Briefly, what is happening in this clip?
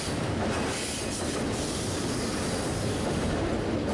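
Autorack cars of a freight train rolling steadily past on a curve: continuous noise of steel wheels on rail, with high-pitched wheel squeal rising and fading several times.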